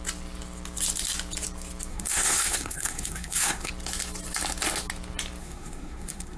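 Foil trading-card pack wrapper crinkling as it is handled and torn open. It comes as a series of short rustles and tears, the loudest about two seconds in.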